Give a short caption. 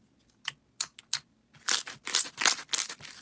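Slime being pressed and squeezed by hand, giving rapid wet clicks and pops as trapped air bursts.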